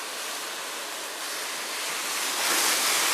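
Sea waves washing and breaking against the concrete tetrapods of a breakwater, the surf swelling louder about two seconds in.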